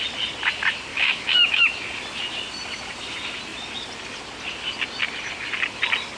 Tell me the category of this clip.
Soundscapes > Nature